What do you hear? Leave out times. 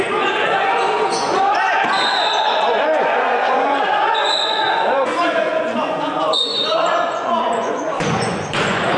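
Futsal ball being kicked and bouncing on a hard indoor court, with sharp impacts scattered through, while players' voices call out throughout in an echoing sports hall.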